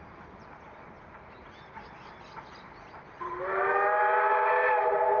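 Steam whistle of a South Maitland Railways 10 class steam tank locomotive sounding one long blast about three seconds in, sliding up in pitch as it opens, then holding several steady tones and tailing off near the end. Faint birdsong before it.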